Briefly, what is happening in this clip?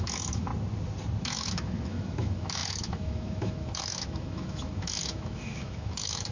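A 3/8-inch socket ratchet with an oil filter cap wrench, clicking as it works the oil filter housing cap loose.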